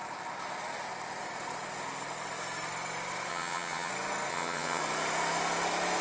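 Carbureted motorcycle engine pulling in gear as the rider accelerates, its pitch and level rising steadily through the second half, over a steady hiss of wind and road noise.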